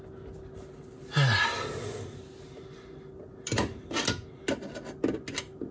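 A short frustrated sigh about one and a half seconds in, then a run of irregular clicks and knocks as a screwdriver works the screw of a sink's metal mounting clip under the countertop.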